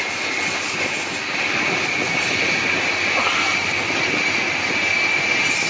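Passenger train running along the line, heard from inside the carriage: a steady rush and rumble of wheels on rail, with a thin, high-pitched wheel squeal holding steady over it.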